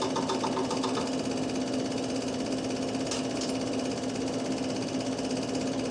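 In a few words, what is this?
diesel engine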